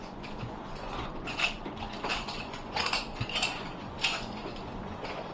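A series of light, sharp clicks and taps, a little more than half a second apart, in a small room.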